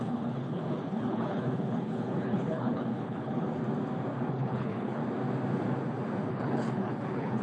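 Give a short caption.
Cabin noise of a JR Central 373 series electric train running along the line: a steady rumble of wheels on rail with a faint steady motor whine.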